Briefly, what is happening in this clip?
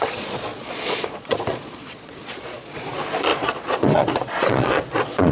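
Radiator, with its aluminium core and plastic end tanks, being worked down into its mounting: irregular knocks, clicks and scrapes as it rubs and bumps against the surrounding plastic parts and the AC condenser.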